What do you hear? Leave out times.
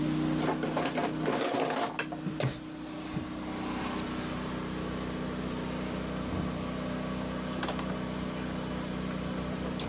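Champion 2800-watt inverter generator running with a steady hum, heard from inside the RV, with economy mode off as the 15,000 BTU rooftop air conditioner is switched on and comes up to running on its power.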